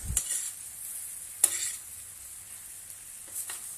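Chicken and vegetables sizzling in a stainless steel frying pan while being stirred with a metal spoon, the spoon knocking and scraping against the pan a few times, loudest about one and a half seconds in.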